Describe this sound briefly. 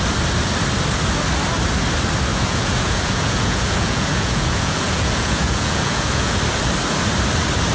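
Steady rushing of Athabasca Falls, a large volume of river water pouring over rock and crashing into the canyon below.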